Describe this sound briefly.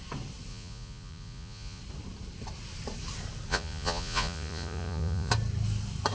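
Metal spatula scraping and clanking against a steel wok in rapid stir-frying, over the sizzle of meat frying in the pan.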